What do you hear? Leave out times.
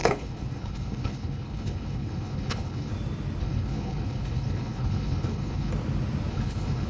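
Small electric motor of a converted 1/24 slot car whirring as it spins the rear wheel against a razor knife that is trimming the wheel's plastic rim, used like a makeshift lathe.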